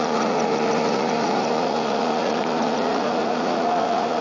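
Motorboat engine running steadily as it tows a water skier, a level hum that fades a little as the boat pulls away.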